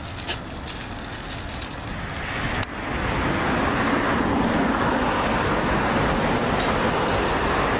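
Steady rushing noise that gets suddenly louder about two and a half seconds in.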